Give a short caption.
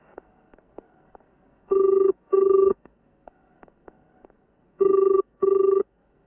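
Telephone ringing in the British double-ring pattern.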